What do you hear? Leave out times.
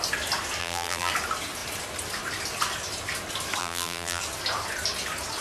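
Water dripping from the roof of a low-seam coal mine into a pool of standing water on the floor: many irregular drips over a faint steady hiss.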